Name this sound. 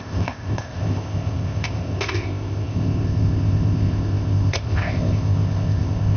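knocks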